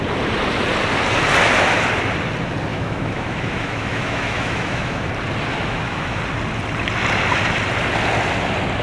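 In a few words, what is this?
waves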